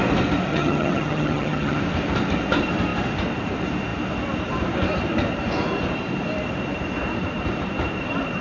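Departing passenger train hauled by a BR Class 40 diesel-electric locomotive: coach wheels rumbling on the rails with a few clicks, fading steadily as it moves away, with a thin steady high whine.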